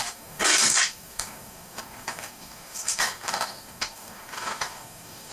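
Light, scattered clicks and small clinks of metal jewellery findings and pliers being handled on a cardboard surface, the sharpest click just under half a second in.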